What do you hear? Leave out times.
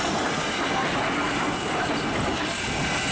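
Steam-hauled passenger coaches rolling close past, wheels clicking and rattling over the rail joints.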